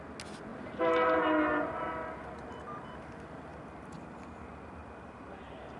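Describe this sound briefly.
Approaching Caltrain commuter train sounding its locomotive horn: two blasts of a multi-note chord.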